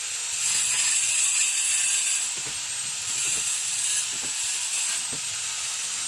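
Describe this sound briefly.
A run of quick clicks and rattles that grow denser.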